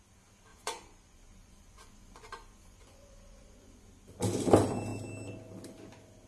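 Hands handling tools and wires on a workbench: a sharp click about half a second in, a lighter tap a little later, then a louder clatter with a short ring as something is picked up and set down.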